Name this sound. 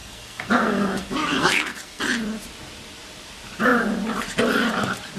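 puppy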